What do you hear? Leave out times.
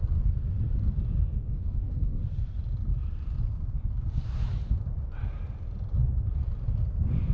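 Wind buffeting the microphone of a handlebar-mounted camera on a bicycle ridden into a headwind: a steady low rumble.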